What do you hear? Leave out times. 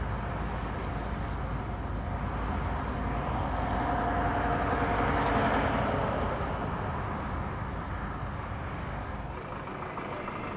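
Truck on the move.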